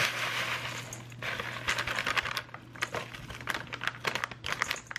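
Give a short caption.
Dry boxed stuffing mix (dried bread cubes) poured from its packaging into a stainless steel saucepan: a dense pattering and rattling of crumbs on the metal, with the packaging crinkling.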